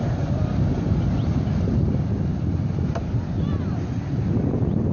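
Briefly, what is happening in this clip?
Wind buffeting the phone's microphone in a steady, low rumble, over the wash of surf.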